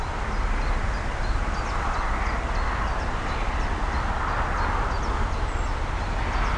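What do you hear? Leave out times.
Double-headed steam train, led by DB class 23 locomotive 23 071, approaching and passing: the steam locomotives' exhaust beats over heavy rumble and rail noise. The sound swells as the engines draw level late on.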